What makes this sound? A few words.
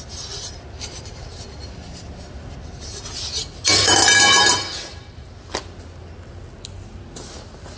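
steel pipe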